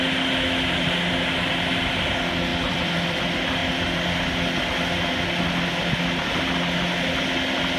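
Motorboat engine running steadily at speed while towing a tube, over a rushing of wind and churning wake water.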